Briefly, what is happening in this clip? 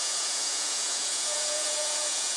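CNC router spindle running with a steady high whine as its bit carves letters into a wooden board, over an even cutting noise.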